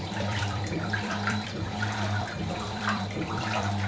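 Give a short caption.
Fisher & Paykel MW512 top-loading washing machine agitating a load of clothes in water: water sloshing and churning.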